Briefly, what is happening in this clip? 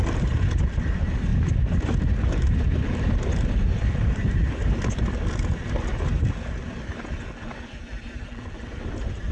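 Wind rushing over an action camera's microphone, with tyre roar and the knocking and rattling of a YT Tues CF Pro downhill mountain bike descending a rough dirt trail.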